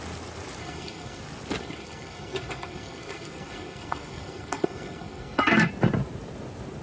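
Vegetable and meat stew sizzling and bubbling in a large pan over a campfire while a spatula stirs it, with small scrapes and clicks against the pan. About five and a half seconds in comes a louder clatter as the metal lid is set onto the pan.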